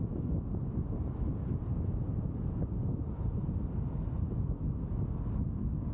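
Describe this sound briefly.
Steady low rumble of a car driving at an even speed, heard from inside the cabin.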